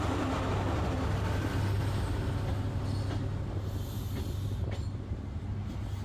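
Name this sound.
diesel train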